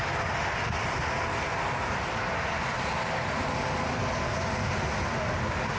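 Ibex RC bushplane's motor and propeller running steadily in flight, a continuous even hum.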